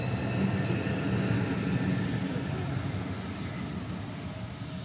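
Low steady rumble of a passing vehicle, with faint high whining tones above it, slowly fading toward the end.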